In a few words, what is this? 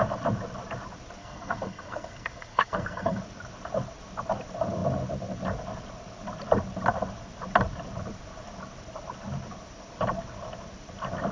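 water on hull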